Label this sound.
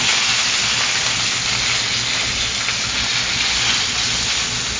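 frying fish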